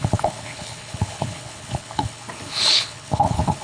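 Handling noise from a handheld microphone: scattered soft knocks and rustles, with a short hiss about three seconds in followed by a quick cluster of knocks.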